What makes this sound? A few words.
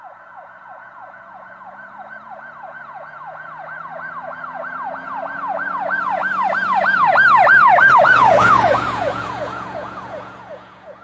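siren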